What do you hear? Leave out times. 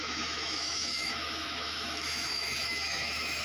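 Steady outdoor hiss with no distinct events, swelling and easing a couple of times.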